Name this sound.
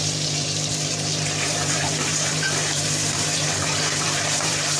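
frying food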